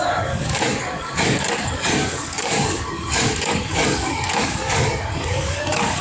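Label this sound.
crimping machine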